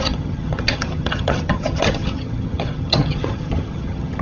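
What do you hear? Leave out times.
Irregular light clicks and taps, single ones and short clusters with pauses between, from a playing cat's claws and paws on a hardwood floor and a plastic pet gate, over a faint steady low hum.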